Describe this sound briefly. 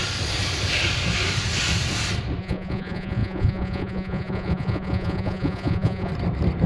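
C58 steam locomotive approaching.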